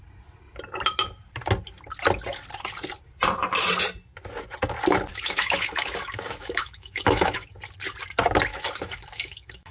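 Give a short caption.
Dishes being washed by hand in a plastic basin of water: a glass jar and plastic cups clinking and knocking against the basin, with water sloshing.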